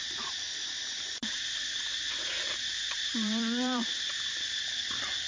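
Steady high-pitched drone of insects in the forest. A short, low call of about half a second sounds once, a little after the middle.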